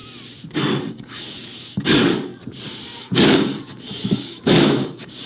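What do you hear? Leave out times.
A man blowing up a latex balloon by mouth.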